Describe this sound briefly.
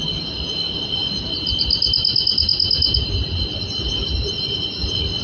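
Night chorus of crickets chirring steadily on several high pitches.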